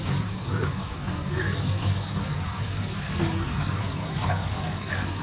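Steady, high-pitched chorus of insects, such as crickets or cicadas, droning without a break.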